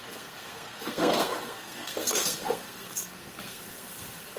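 Handling noises as a wire is pulled and pressed along a motorcycle frame: a few short scraping, rustling bursts, the loudest about a second in and another about two seconds in.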